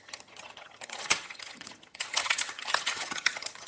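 Clear plastic packaging crinkling and crackling as it is handled and opened by hand, in a run of short crackles that get busier in the second half.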